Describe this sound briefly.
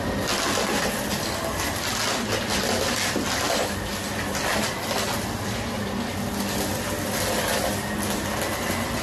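Vacuum cleaner running over carpet, with crackling and rattling as confetti is sucked up.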